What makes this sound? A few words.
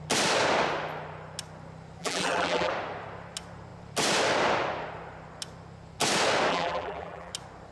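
rifle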